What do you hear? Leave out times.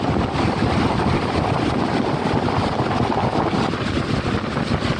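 City bus heard from inside while driving on a wet road: steady engine and tyre noise.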